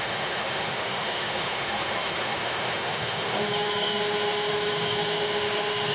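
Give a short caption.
Fadal VMC-3016 CNC vertical machining centre milling metal bar stock with an end mill on a 4th-axis rotary table: steady spindle and cutting noise with a strong hiss.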